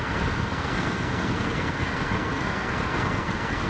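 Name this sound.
wind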